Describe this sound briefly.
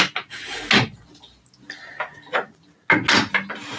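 Wooden tama bobbins clacking and knocking against each other and the wooden rails of a takadai braiding stand as threads are passed over and under. The knocks come in irregular clusters.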